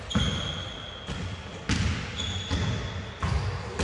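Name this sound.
basketball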